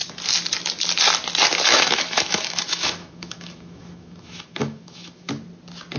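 Foil wrapper of a baseball-card pack being torn open and crinkled, a dense crackle lasting about three seconds, followed by a few soft clicks as the cards are handled.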